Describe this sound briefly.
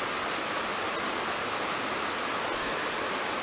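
Steady rushing of a small river flowing over rocks.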